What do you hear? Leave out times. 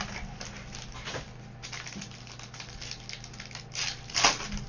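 Plastic wrapping on a basketball trading-card box and its pack being slit, crinkled and torn open by hand, in irregular rustles and rips.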